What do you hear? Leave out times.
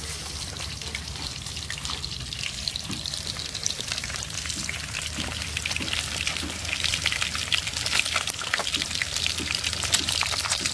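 Whole catfish frying in hot oil in a pot.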